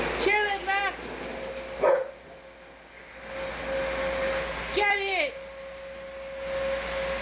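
A vacuum cleaner running with a steady whine that grows louder toward the end, while a Rottweiler barks: two short barks about half a second in, another soon after, and a longer falling one about four and a half seconds in.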